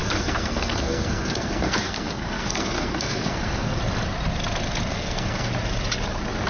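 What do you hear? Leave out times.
Land Rover Defender 90's 300Tdi diesel engine running under way, heard from inside the cab as it drives a rough grassy track.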